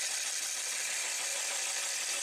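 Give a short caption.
An electric belt sander's motor hums as it starts up.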